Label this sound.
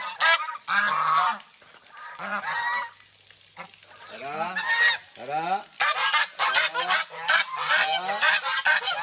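poultry flock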